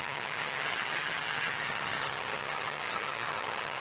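Town street traffic, with motorcycles and auto-rickshaws passing: a steady rush of engine and road noise that swells briefly as a vehicle goes by about a second in.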